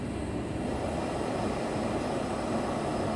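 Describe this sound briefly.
Shmel-2 petrol primus stove burning under pressure: the burner flame gives a steady, even rushing hiss.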